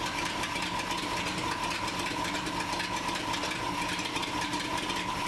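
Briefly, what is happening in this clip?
A freshly built 350 (5.7 L) small-block V8 in a 1988 Chevy K5 Blazer runs steadily at idle on its first run.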